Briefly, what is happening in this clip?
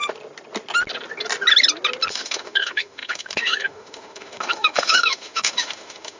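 Thin wooden kit pieces squeaking and clicking as they are pushed and rubbed into their slots, in many short, irregular high-pitched squeaks.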